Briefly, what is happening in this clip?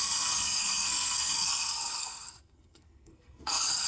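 Handheld electric power tool working a wooden boat plank.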